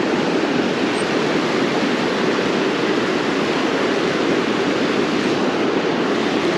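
River water rushing over rocks in a fast run, a steady, even rush that cuts out for an instant right at the start.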